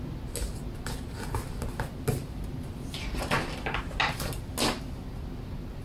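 Scattered light clicks and taps of small objects being handled on a desk, with the loudest tap about four and a half seconds in.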